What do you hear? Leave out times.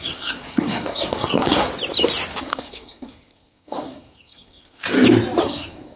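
A flock of chickens feeding: hens clucking and chicks giving short, falling peeps.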